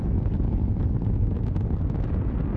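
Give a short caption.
Saturn V rocket launch: the F-1 engines' loud, steady, deep rumble.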